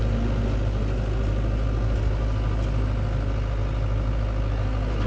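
Diesel engine of a Sany SY75C excavator running steadily at low revs, a deep even drone that does not change pace.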